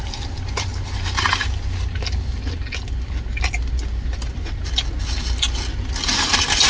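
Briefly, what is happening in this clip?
Food packaging being handled, with irregular rustling, scraping and crinkling, over a steady low hum.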